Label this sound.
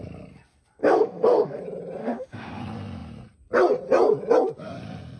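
dog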